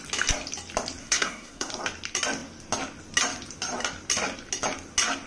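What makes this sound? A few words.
stirring spoon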